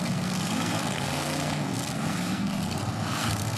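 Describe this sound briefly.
Several V8 engines of full-size demolition derby cars revving up and down, overlapping, with thuds of car bodies ramming each other and tyres spinning in the dirt.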